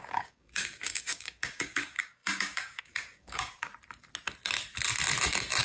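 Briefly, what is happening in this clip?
Plastic toy fruit and vegetable pieces joined with velcro being handled and pulled apart: rasping velcro tears mixed with plastic clicks and knocks, coming in irregular bursts with short pauses between.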